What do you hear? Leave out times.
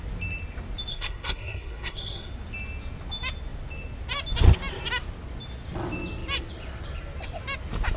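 Caged zebra finches calling.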